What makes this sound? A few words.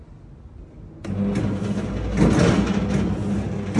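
walnut cracker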